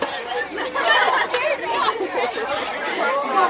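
Background chatter of several young people talking at once, with no one voice standing out.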